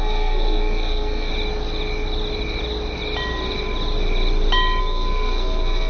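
Wind chimes ringing, their metallic tones hanging on, with fresh strikes about three and a half and nearly five seconds in. Under them runs a steady, fast-pulsing trill of night insects.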